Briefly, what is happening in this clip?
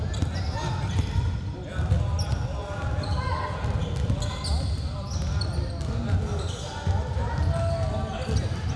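Basketball game on a hardwood gym court: a ball dribbling, players' footwork and voices calling out, echoing in the large hall.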